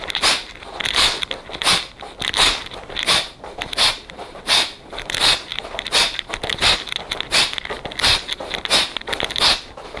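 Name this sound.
exhaling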